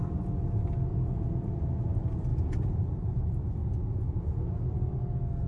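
Lamborghini Urus S's twin-turbo V8 and road noise heard from inside the cabin while driving, a steady low rumble with a faint engine tone above it.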